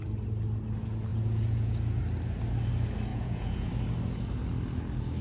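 Motorbike engine running steadily at low revs, a constant low hum.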